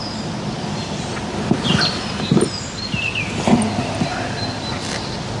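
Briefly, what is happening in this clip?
Outdoor ambience: birds chirping over a steady background hiss.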